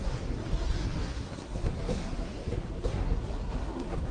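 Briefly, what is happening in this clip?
Empty freight hopper wagons rolling past close by: a steady low rumble of steel wheels on the rails, broken by scattered clicks and clanks as the wheels cross rail joints and the couplings knock.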